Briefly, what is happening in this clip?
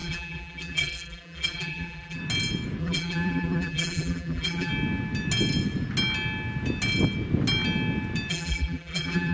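Level-crossing warning bell of an AŽD 71 signal ringing in evenly repeated strikes, starting just as the red lights begin to flash: the crossing has been activated for an approaching train.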